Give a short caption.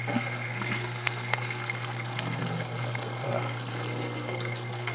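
Water pouring and trickling into an LG Prime front-loading washer through its dispenser drawer, filling the drum for the final rinse by the fabric-softener side, over a steady low hum.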